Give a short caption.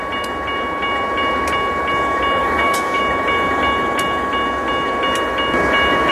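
Diesel locomotives of a standing BNSF light-engine consist, GE units, idling.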